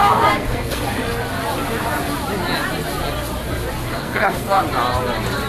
豐原公有零售市場, Fengyuan Dist., Taichung City - Walking in the market
Very large indoor market, Walking in the market